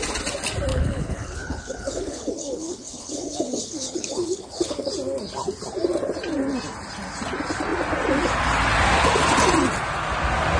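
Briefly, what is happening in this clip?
A flock of dönek (Turkish tumbler) pigeons cooing over and over.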